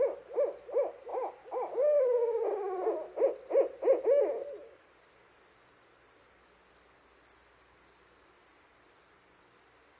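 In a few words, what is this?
owl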